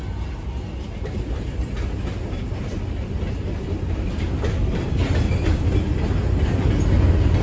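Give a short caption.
Freight train rolling past, a low rumble of covered hopper cars on the rails that grows steadily louder.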